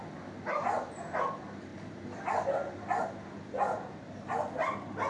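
Shelter dogs barking in their kennels, short barks coming over and over, about one every half second to second.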